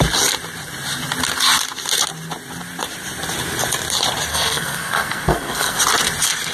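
Glossy catalogue pages being turned by hand: paper rustling with short crackles and flaps at uneven intervals as several pages are flipped.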